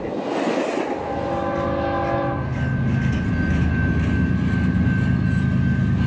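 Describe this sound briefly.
Diesel trains passing.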